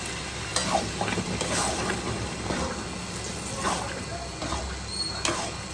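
Spatula stirring potatoes and dried peas through a thick masala in an aluminium kadai, with irregular scrapes and knocks against the pan about once a second over a steady low hiss.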